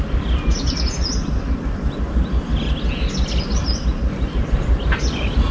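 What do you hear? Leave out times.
Birds chirping and calling again and again, with short high notes and some quick rattling trills.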